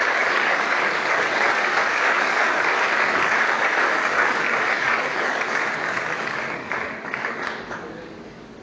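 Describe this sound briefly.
Audience applauding.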